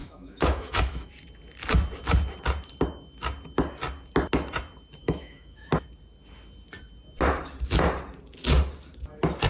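Chef's knife chopping green chili peppers and then onion on a cutting board: a quick, uneven run of knife strikes on the board.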